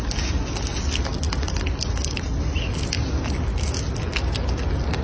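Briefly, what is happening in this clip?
Baby macaques biting and chewing banana: scattered small wet clicks and smacks over a steady low rumble.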